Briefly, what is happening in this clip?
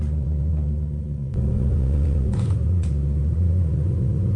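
Infiniti Q50's exhaust note at the tailpipes.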